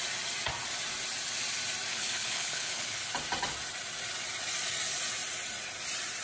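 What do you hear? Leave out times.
Chicken stock poured onto rice frying in hot oil and spices in a steel pot, setting off a sudden loud sizzle and hiss of steam that slowly dies down as the rice is stirred.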